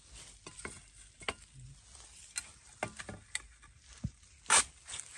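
Long-handled digging spade jabbing and scraping into dry bamboo leaf litter and soil, with crackling leaves and irregular knocks; the loudest knock comes near the end.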